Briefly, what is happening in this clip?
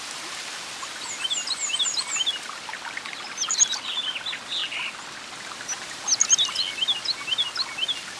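Small birds chirping and calling in short, scattered phrases.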